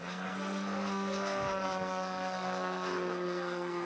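3W two-stroke petrol engine of a large-scale RC Pitts Special biplane running at high power in flight: a loud, steady buzzing note that comes up just after the start and holds, sagging slightly in pitch toward the end.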